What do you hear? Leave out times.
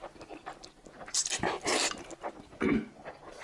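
Close-miked eating: chewing.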